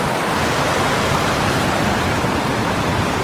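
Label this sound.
stream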